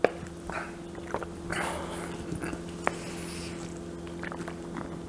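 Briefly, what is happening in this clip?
A man gulping a drink from a plastic bottle: soft swallowing and mouth sounds with small clicks, over a faint steady hum.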